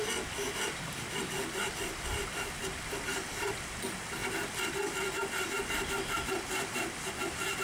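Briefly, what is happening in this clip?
Great Neck No.9 coping saw cutting through a piece of wood held in a vise, in quick, steady back-and-forth strokes, with a thin steady tone sounding through much of the cutting.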